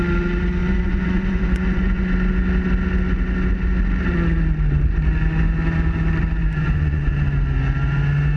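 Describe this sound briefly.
Vortex ROK two-stroke kart engine running at high revs, heard onboard the kart.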